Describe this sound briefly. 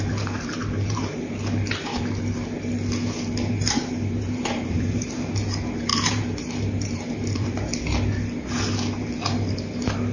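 A dog chewing, with soft, irregular crunches and clicks.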